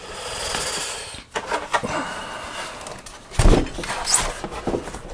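Cardboard and styrofoam packaging rubbing and scraping as a heavy mini lathe is worked out of its box, with scattered small knocks and one dull thump about three and a half seconds in.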